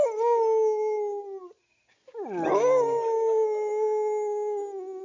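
Pet dog giving two lazy howls: the first holds a steady pitch and stops about one and a half seconds in; after a short pause a second, longer howl slides down at its start, then holds, slowly sinking, until near the end.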